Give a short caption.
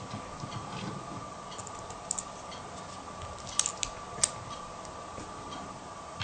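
Light clicks and taps of plastic K'nex pieces being handled and slid onto a plastic rod, coming in small irregular clusters, with a faint steady high whine underneath.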